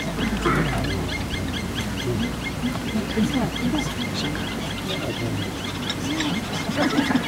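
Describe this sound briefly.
Wild birds chirping and calling: a fast, steady run of high chirps, with scattered lower calls.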